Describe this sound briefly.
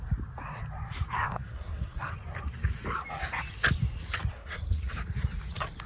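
Two dogs play-fighting, with many short, irregular dog vocalizations through the scuffle over a steady low rumble.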